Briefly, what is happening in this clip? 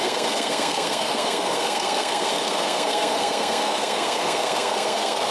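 Sewing machine doing free-motion embroidery, its needle stitching fast with a dense, rapid rattle.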